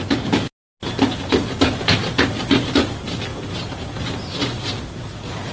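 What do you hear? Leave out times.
Hands patting and pressing a ball of yeasted croissant dough flat on a countertop.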